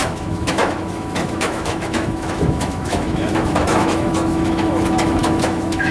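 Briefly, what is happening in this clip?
Footsteps and clanks on a metal boat gangway as a line of passengers walks ashore, with crowd chatter.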